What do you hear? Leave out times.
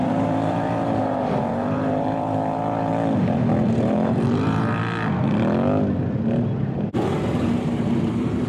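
ATV engines revving hard, rising and falling over and over, as four-wheelers churn through a deep mud bog.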